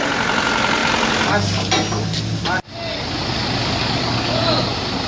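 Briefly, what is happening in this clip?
A container truck's diesel engine running with a steady low hum, under people talking.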